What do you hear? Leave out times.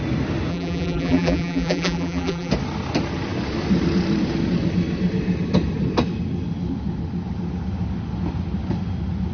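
State Railway of Thailand diesel railcar train rolling past: its diesel engines hum, and its wheels click over the rail joints.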